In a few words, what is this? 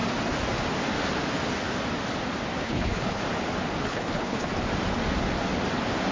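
wind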